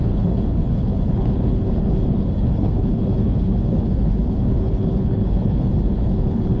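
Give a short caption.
Steady engine and road noise of an 18-wheeler cruising at highway speed, heard from inside the cab.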